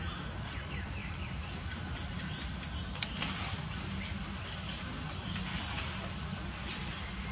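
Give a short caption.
Outdoor ambience.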